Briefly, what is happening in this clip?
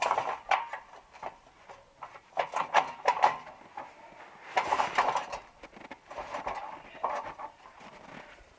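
Steel scaffold frames clanking and rattling, with repeated knocks and metallic clinks as pins are pulled and the frame is shifted and adjusted.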